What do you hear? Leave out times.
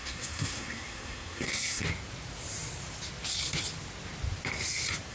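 Cardboard LP record sleeves being flipped forward by hand one after another: faint, brief papery swishes and light taps.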